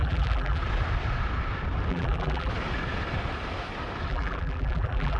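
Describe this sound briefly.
Wind rushing over the microphone and skis hissing and scraping on the snow during a downhill run: a loud, steady rush with a deep rumble that eases briefly now and then.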